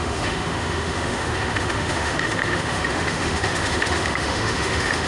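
Fish and fish sauce sizzling in a nonstick frying pan, a steady stream of small crackles over a low rumble.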